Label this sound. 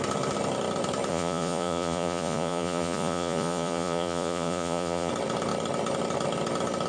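chainsaw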